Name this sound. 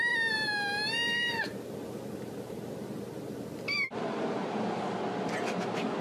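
cat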